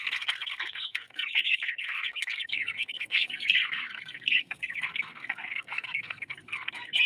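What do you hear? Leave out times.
A flock of budgerigars chattering continuously, a dense warble full of quick, sharp chirps.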